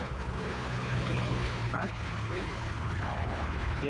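Steady low hum of a running motor, with a short sharply rising voice sound about two seconds in and a brief murmur of voice near the end.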